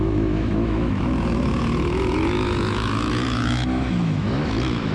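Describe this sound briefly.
Dirt bike engine heard from onboard, revving hard and backing off over and over, its pitch rising and falling as it accelerates through the gears and shuts off for corners and jumps.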